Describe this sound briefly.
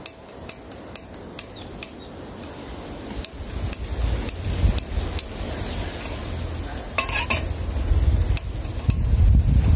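Small metal pot of water heating on a portable gas burner, with many sharp, irregular ticks and clinks.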